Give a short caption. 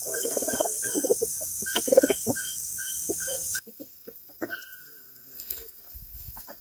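Hens clucking as they forage.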